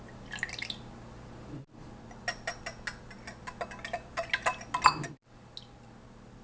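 Milk briefly poured into a glass bowl of egg yolks, then a metal wire whisk beating the mixture, its wires clicking rapidly against the glass bowl for about three seconds. The sounds are faint.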